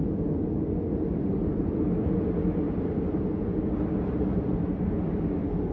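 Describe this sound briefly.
Meditation soundscape: a steady low rumbling drone with faint held tones inside it.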